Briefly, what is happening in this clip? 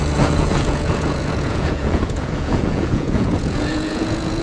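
Wide fat-bike tyres of a 2021 Giant Yukon 2 rolling over groomed, packed snow, a steady rushing noise mixed with wind on the chest-mounted camera's microphone.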